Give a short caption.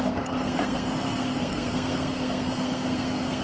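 2012 John Deere 120D excavator's diesel engine running, a steady, constant drone.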